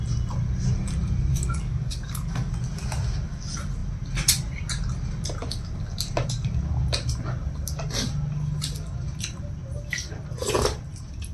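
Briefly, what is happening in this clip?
Close-miked chewing and wet mouth clicks of a person eating rice and greens by hand, over a steady low hum.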